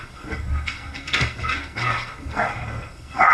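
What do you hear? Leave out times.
Two dogs play fighting.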